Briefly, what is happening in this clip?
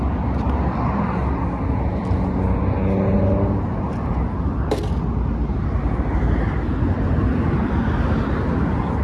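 Steady city road traffic noise.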